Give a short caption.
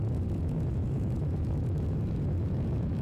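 Cabin noise inside a Boeing 777-300ER taxiing: a loud, steady low rumble from the engines and the moving airliner.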